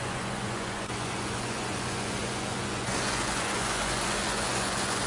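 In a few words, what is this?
pump sprayer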